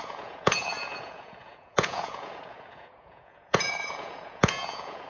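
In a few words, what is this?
gunshot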